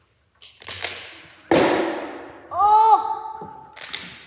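Partly filled plastic water bottle being flipped and landing on a wooden table: a series of sharp knocks and thuds, the loudest about two seconds in. A short voiced exclamation comes about three seconds in.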